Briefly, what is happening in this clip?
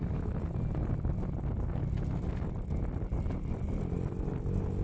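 Motorcycle under way, wind rushing over the microphone with the engine running beneath it, easing gradually as the bike slows from about 94 to 49 on the speedometer.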